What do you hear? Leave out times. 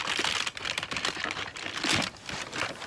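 Cardboard and paper packaging of an advent calendar being opened: irregular crinkling and tearing with sharp clicks and snaps.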